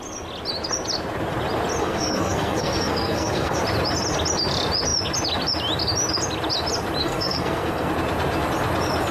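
Miniature steam train approaching, its wheels running on the track with a steady rumble that grows louder. Small birds sing with many quick chirps throughout.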